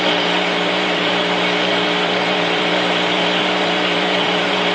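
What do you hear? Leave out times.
Steady hum of a small motor: several fixed tones over a soft hiss that never changes.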